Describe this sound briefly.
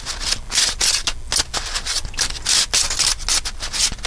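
A deck of oracle cards being shuffled by hand.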